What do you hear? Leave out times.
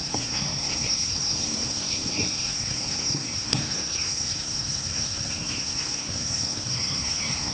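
Crickets chirping in a faint, steady high-pitched chorus.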